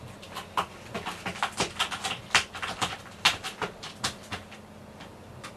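Irregular quick scratching and crackling clicks as a hand scratches a cat lying in a cardboard box, rubbing against its fur and the cardboard. The clicks come thick through the middle, loudest around two and a half and three and a half seconds in, and thin out near the end.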